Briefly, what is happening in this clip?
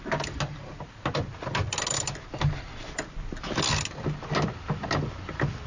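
Hand ratchet with a Torx bit clicking in uneven strokes as it backs out a seat belt anchor bolt.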